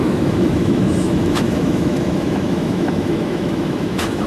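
Steady roar of a Boeing 737-800's CFM56-7B jet engines heard from inside the cabin, with two brief sharp knocks, one about one and a half seconds in and one near the end.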